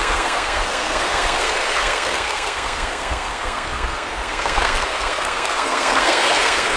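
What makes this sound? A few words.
ocean waves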